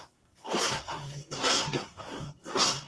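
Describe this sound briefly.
Clothes being scrubbed by hand in a plastic basin of soapy water.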